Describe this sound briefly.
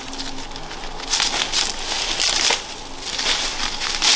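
Hand pruning saw cutting through English ivy stems on a small tree's trunk, in a steady run of back-and-forth strokes. The ivy is being girdled, cut all round the trunk, to kill it and save the tree.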